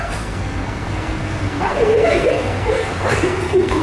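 Indistinct voices of a small group chatting and laughing, louder in the second half, with a few sharp clicks near the end.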